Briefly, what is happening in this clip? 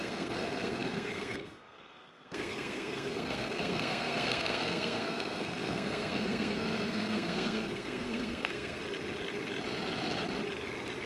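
Wood lathe spinning a blank of melted crayon wax while a turning tool cuts and hollows it, a steady scraping cut. It breaks off a few times into short quieter gaps.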